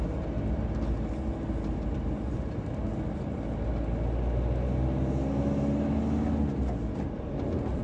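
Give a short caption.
Camper van's engine and road rumble heard from inside the cab while driving slowly.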